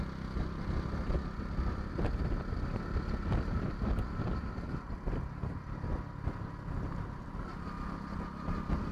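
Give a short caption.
Motorcycle engines running at road speed, heard from a moving motorcycle, with heavy wind rumble on the microphone.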